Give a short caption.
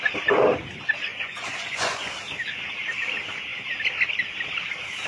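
A large flock of young chicks peeping nonstop, a dense chorus of high chirps.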